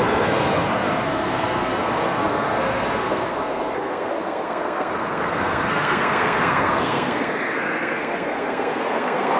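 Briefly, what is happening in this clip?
Jet airliner engine roar from the runway, mixed with the rush of vehicles passing on the road in front.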